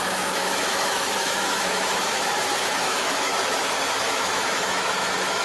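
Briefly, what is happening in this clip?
Kubota rice combine harvester's diesel engine running steadily under working load, with a constant low hum and a continuous mechanical rattle.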